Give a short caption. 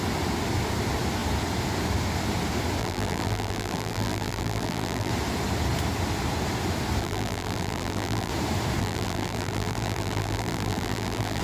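Rain-swollen river pouring down a waterfall, a steady rush of white water.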